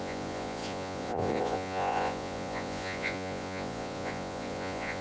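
A spoon knocks sharply once against a mug about a second in. A few lighter clinks and taps follow, over a faint steady hum.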